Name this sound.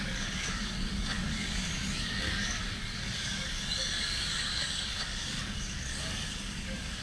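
RC car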